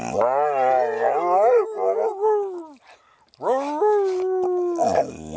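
Pit bull howling in long, wavering howls that fall away about two and a half seconds in, then another held howl and shorter ones after a brief pause, with a person howling along.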